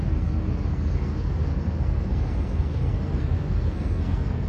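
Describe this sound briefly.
Steady outdoor background noise: a low rumble with a faint hiss over it.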